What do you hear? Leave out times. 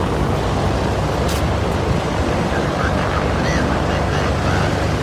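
Steady engine rumble of light propeller airplanes taxiing by.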